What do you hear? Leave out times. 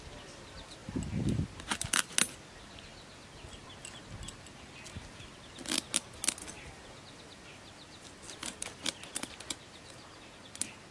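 Scales being scraped off a fresh fish against a boti's curved iron blade: bunches of sharp scraping clicks.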